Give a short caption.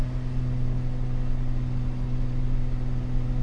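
Steady drone of a Beechcraft G58 Baron's twin six-cylinder piston engines and propellers in flight, an even low hum with no change in pitch.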